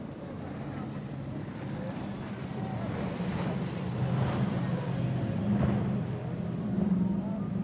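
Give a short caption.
Several outboard engines on fast boats running at speed, a steady low drone over the rush of water from the hull and wake.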